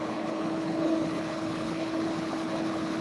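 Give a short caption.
A Liebherr material handler's diesel engine and hydraulics run steadily with a droning hum.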